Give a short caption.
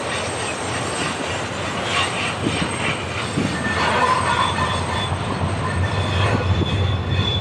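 Double-stack intermodal freight train rolling past.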